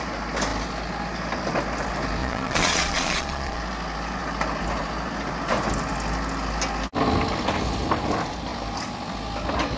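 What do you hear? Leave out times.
Volvo compact crawler excavator's diesel engine running steadily while the bucket digs into the hillside, with scattered knocks and clacks of rock and soil.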